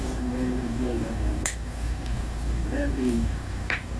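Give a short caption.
Cardboard card boxes and foil packs being handled and stacked on a table: crinkling, rustling and light knocks.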